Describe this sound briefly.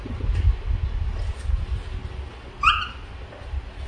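Pet monkey giving short, high squeaks.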